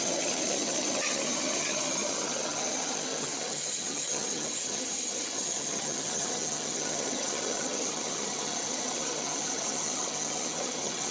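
MSR WhisperLite Universal backpacking stove burning steadily in liquid-feed mode with its flame turned up: a constant rushing noise. It is heating a 4-litre pot of water that is showing small bubbles but is not yet at a boil.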